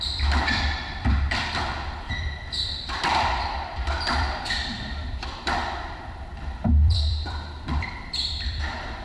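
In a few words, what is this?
squash rally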